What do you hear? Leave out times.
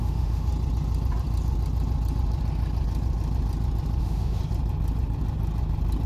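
Volkswagen Fusca (Beetle) air-cooled flat-four engine idling steadily, heard close to the open rear engine bay.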